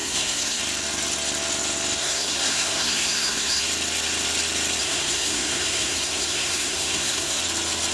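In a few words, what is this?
outboard motor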